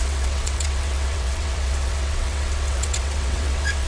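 A few faint computer mouse clicks, in quick pairs, over a steady low hum.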